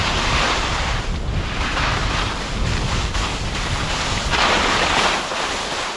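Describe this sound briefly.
Wind buffeting the microphone of a skier's camera at speed.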